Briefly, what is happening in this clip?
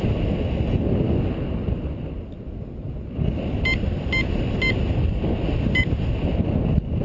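Wind rushing over the microphone in paraglider flight, with a variometer beeping in short, evenly repeated high tones.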